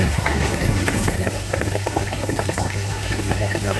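Pond water bubbling and trickling in a quick, irregular patter over a steady low hum.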